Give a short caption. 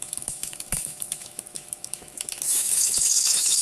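Sesame oil poured into a hot empty kadai, sizzling with a sharp hiss and crackles as it hits the heated metal.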